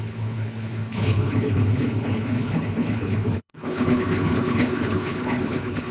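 Water pouring from a tap into a plastic bottle, over the steady hum of an electric water pump motor. The sound breaks off briefly a little before the middle.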